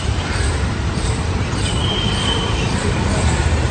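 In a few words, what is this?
footsteps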